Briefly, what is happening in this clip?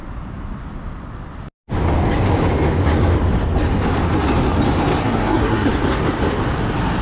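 Okayama streetcar running along its rails through an intersection: a steady, loud noise of wheels on track mixed with street traffic.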